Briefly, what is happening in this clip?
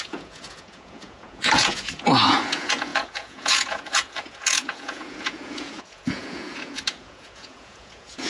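Hand work on the oil pan's oil level sensor: scattered clicks, knocks and rubbing as the sensor's plastic connector is handled and a hand tool works against the metal.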